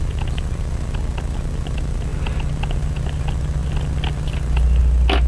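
A small screwdriver backing out the tiny case screw on a Waltham Model 1892 pocket watch movement: faint scattered metal ticks and scrapes, with one sharper click near the end, over a steady low hum.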